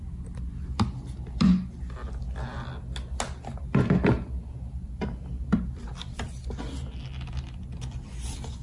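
Hard plastic clicks and knocks as a Bosch BHN16L handheld vacuum cleaner and its clear dust container are handled, with the vacuum switched off. There is one sharp knock near one and a half seconds in and a quick run of clicks around four seconds, with light rubbing in between.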